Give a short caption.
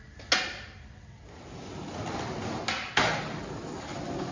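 Skateboard wheels rolling over brick paving, broken by sharp clacks of the board.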